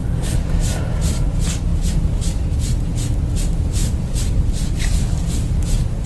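Short, quick scrapes of a soft-tissue scraping tool stroked over the skin of the back, about three strokes a second in an even rhythm, working a muscle knot hard enough to bruise the skin. A steady low hum runs underneath.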